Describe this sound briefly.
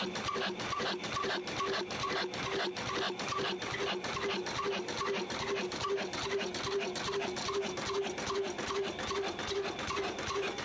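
Old 22 HP Ruston & Hornsby diesel engine running steadily, driving a flour mill. It makes a fast, even mechanical clatter over a pulsing hum.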